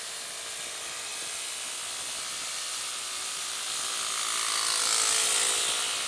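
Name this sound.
motorcycle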